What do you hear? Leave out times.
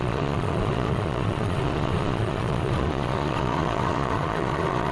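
John Deere 6230 Premium tractor's turbocharged diesel engine running steadily under way, heard from inside the cab.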